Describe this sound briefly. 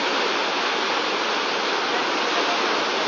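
Rough sea surf breaking and churning around coastal rocks: a steady rush of foaming water with no separate wave crashes standing out.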